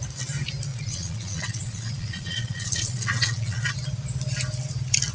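A grilled chicken being torn apart by hand and with a knife, the drumstick pulled off: faint squishing and crackling of meat and skin with scattered small clicks and a sharper click near the end, over a steady low hum.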